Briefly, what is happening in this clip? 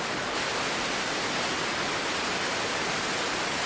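Steady, unbroken rush of the Crystal River's falling water, a dense even hiss with no change in level.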